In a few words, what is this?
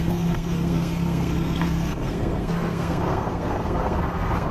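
vehicle engine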